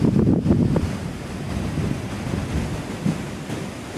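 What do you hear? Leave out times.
Storm wind buffeting the phone's microphone.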